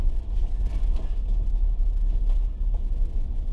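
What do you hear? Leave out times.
Volvo B9TL double-decker bus on the move: its diesel engine gives a steady low rumble, with frequent rattles and clicks from the body.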